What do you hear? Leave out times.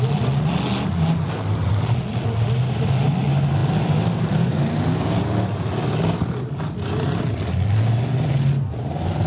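Pickup trucks' engines revving hard and running flat out, the pitch rising and falling over and over as several trucks accelerate and back off at once.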